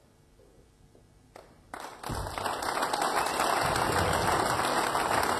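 Audience applause starts about one and a half seconds in, builds over a moment and goes on steadily. It greets the conductor as he walks on stage.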